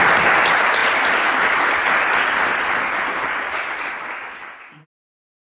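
Audience applauding, the clapping slowly fading and then cutting off abruptly about five seconds in.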